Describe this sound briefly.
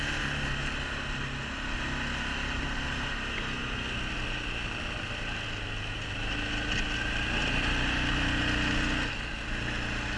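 Arctic Cat 454 ATV's single-cylinder four-stroke engine running under way, its pitch rising and falling as the throttle is opened and eased off.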